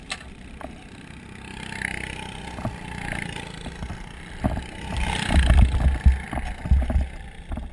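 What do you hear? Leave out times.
Stalled kart engine being pull-started again and again without catching: several short, loud cranking bursts, irregularly spaced, with no steady running note in between.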